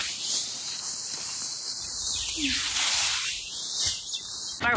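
Dry rice sheaves rustling as they are carried and laid on a straw heap, over a steady high hiss, with a louder rustle about three seconds in. Just before the end the sound cuts abruptly to a running engine and a voice.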